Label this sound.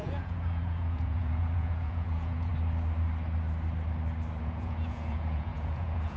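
voices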